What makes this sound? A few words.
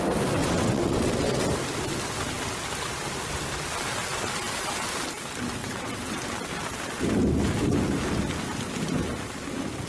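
thunderstorm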